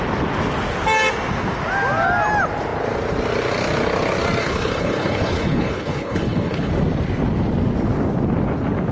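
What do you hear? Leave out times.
Steady city traffic noise.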